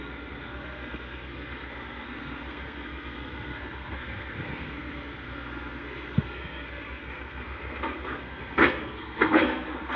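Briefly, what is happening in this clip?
Tata Hitachi 210 hydraulic excavator's diesel engine running steadily.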